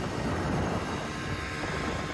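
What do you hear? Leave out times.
Small fishing boat's motor running at a steady speed, a steady hum, with wind buffeting the microphone and water noise.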